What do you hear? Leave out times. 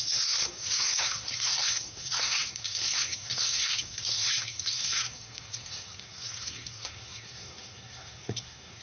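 Hands digging and squelching through wet mud and shallow water while groping for fish, in runs of quick splashes and drips.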